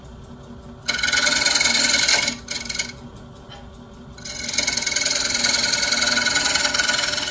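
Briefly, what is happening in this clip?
Bowl gouge cutting into the inside of a spinning walnut-and-cherry bowl blank on a wood lathe: long stretches of shearing, scraping noise broken by short pauses, over the lathe motor's steady hum.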